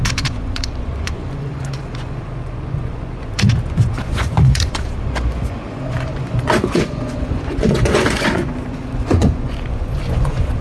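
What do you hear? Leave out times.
Garbage truck on a cardboard recycling collection: the engine runs steadily at idle under a string of clunks, knocks and rattles from the collection work.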